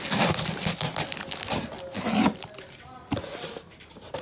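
Packing tape being pulled and torn off a cardboard shipping box, with the cardboard flaps rustling and scraping. The tearing comes in short bursts with a few sharp snaps, and dies down in the second half.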